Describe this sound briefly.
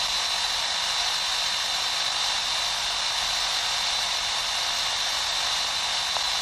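Radio static hiss from a software-defined radio receiver (RTL2832U tuner running SDR Touch) demodulating AM on an empty airband channel.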